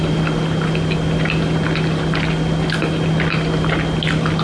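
A person chewing a mouthful of breaded vegan buffalo wing: soft, irregular wet clicks of chewing, over a faint steady hum.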